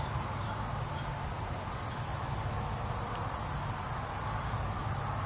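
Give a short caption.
A steady, high-pitched insect chorus trilling without a break, over a low rumble.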